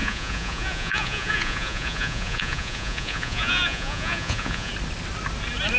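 Two sharp knocks about a second and a half apart, typical of a football being kicked on an artificial pitch some way off, then a short distant call past the middle.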